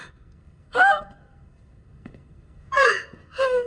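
A frightened woman's short, high-pitched gasps and whimpers: one brief cry about a second in, then two more near the end.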